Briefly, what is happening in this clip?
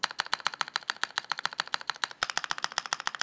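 Mechanical keyboard typed on fast: lubed linear switches made of Novelkeys Cream POM housings with long-pole Kailh Red stems, bottoming out, in an aluminium-plate KMG TKL with GMK keycaps. The keystrokes come in quick runs broken by short pauses.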